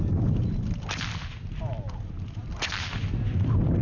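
Bullwhip cracking twice, two sharp cracks a little under two seconds apart, aimed at two targets held out at arm's length.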